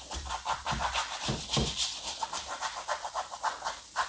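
Paintbrush scrubbing oil paint across a canvas in quick back-and-forth strokes, several a second, with two soft knocks about one and a half seconds in.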